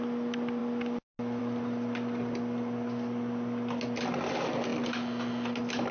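Lionel 249E tinplate O-gauge steam locomotive's electric motor and gears whirring unevenly from about four seconds in, as it is set on the track and begins to run. A steady electrical hum sits underneath.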